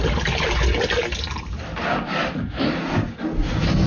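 Water pouring from a plastic jug into a bucket, followed by a rag wiping wood in quick strokes, about two a second.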